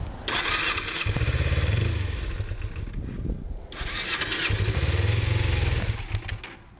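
Kawasaki Ninja 250R's parallel-twin engine is started twice, each time catching and running up for a couple of seconds. It cuts out about six seconds in: the bike stalls and won't hold an idle.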